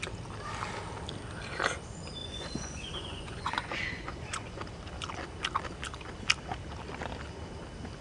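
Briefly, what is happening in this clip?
Close-up eating of grilled freshwater snails: chewing, with irregular sharp clicks and light scraping as a bamboo stick picks the meat out of the shells and the shells knock together.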